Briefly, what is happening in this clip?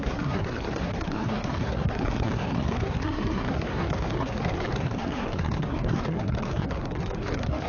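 Wind buffeting the microphone on the open bed of a moving flatbed truck, loud and unbroken, over the truck's engine and road noise.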